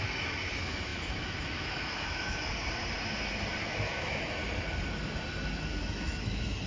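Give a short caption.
Hitachi Class 800 Azuma bi-mode train passing close at low speed on diesel power: the steady rumble of its underfloor engines and wheels on the rails.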